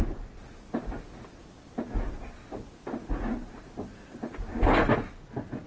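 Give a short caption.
Handling noise from pulling out old freshwater hose: irregular knocks, clunks and rustles of the hose and cabinetry.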